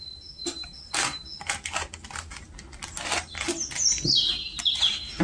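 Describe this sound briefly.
Small birds chirping and twittering, with a short high note repeated in quick runs and gliding whistles between.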